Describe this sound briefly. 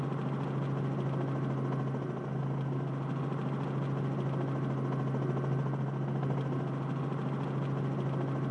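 Multirotor drone's motors and propellers whirring with a steady hum during flight.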